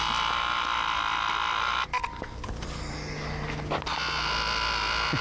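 A steady buzzing drone with a whine in it, which drops out briefly a little over one and a half seconds in and then resumes.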